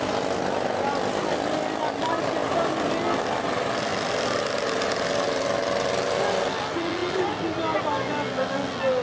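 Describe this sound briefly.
Engines of several small stock cars running together on a dirt track, a dense mix of overlapping engine notes rising and falling as the cars accelerate and slow through the turns.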